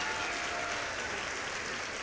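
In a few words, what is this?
applause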